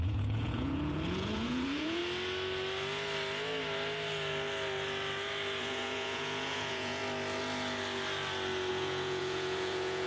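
Mud bog truck's engine revving up from idle as it launches, rising in pitch for about two seconds and then held at a high, steady pitch at full throttle as the truck runs through the mud pit.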